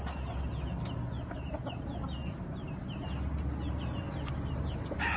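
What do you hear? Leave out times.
Rooster calling.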